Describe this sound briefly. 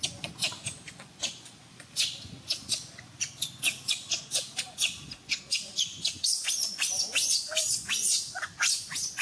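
Baby macaque crying in distress.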